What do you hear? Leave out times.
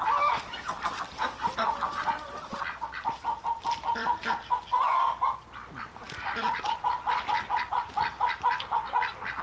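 Chickens and ducks calling in rapid runs of short, repeated notes.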